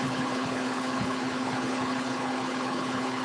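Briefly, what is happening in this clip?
A steady low hum with a faint hiss.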